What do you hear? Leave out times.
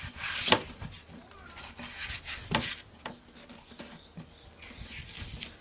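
Rubber tyre bead being levered and pressed back onto a steel wheel rim, with irregular scraping, rubbing and knocks.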